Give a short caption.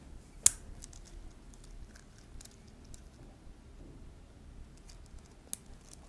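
Small plastic toy parts clicking and tapping as couplings are fitted onto a Playmobil fire hose, a ribbed plastic tube.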